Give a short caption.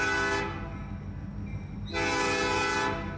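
Diesel locomotive air horn sounding the grade-crossing signal as the train approaches: two long blasts, one short.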